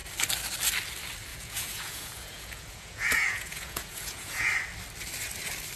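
A crow cawing twice, about three seconds in and again a second and a half later. Before the caws come a few light clicks and rustles of pumpkin leaves and vines being handled.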